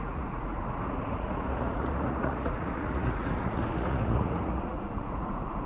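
Road traffic on a bridge: cars driving past close by, a steady mix of tyre and engine noise.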